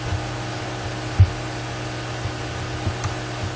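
Steady electrical hum with a faint hiss, broken by a few soft, low thumps; the loudest thump comes about a second in.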